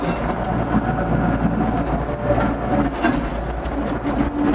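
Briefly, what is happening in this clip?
Doosan DX55 mini excavator working, its diesel engine droning steadily with scattered clanks and knocks.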